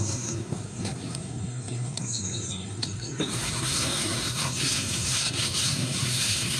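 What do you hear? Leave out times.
Water from a garden hose running into a metal cooking pot and being tipped out as the pot is rinsed, with rubbing against the metal.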